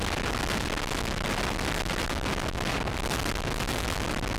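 Wind buffeting a microphone held out of a moving passenger train's window: a loud, steady rush with heavy low thumping, with the train's running noise beneath.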